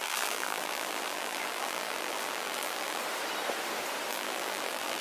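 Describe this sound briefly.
Footsteps crunching on a dirt and gravel path.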